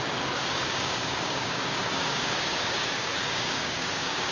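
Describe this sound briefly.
Container freight wagons rolling past, a loud steady rush of wheels on rail.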